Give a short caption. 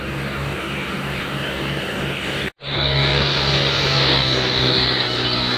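Mahindra 475 DI tractor's four-cylinder diesel engine running steadily under load, driving a rotavator through flooded paddy mud.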